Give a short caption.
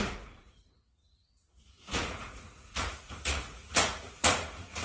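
A PVC folding shower door being worked.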